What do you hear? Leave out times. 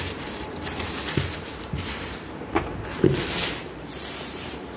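Clear plastic protective cover rustling and crinkling as it is pulled off a hard-shell suitcase, with a few knocks as the case is handled.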